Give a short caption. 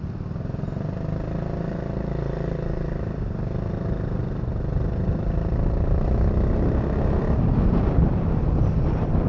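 Motorcycle riding in traffic: engine running steadily under a low rumble of road and wind noise, growing gradually louder.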